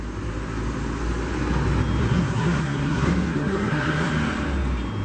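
Mundial centrifugal juicer's electric motor running steadily, then stopping near the end.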